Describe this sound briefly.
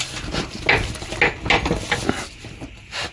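Metal clicks and clunks of a half-inch-drive ratchet and 13 mm socket on a long extension being worked against a very tight bumper bolt. The knocks come irregularly, about half a dozen.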